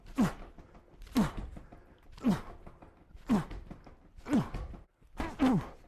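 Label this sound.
punching dummy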